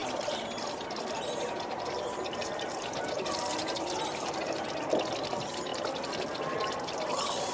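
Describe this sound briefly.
Water trickling and pouring in a fish-pond drain pit, swelling in places as hands work in the water.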